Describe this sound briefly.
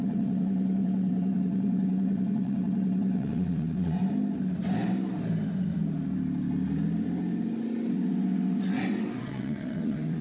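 Toyota 2JZ-GTE twin-turbo inline-six running on a test stand: it idles steadily.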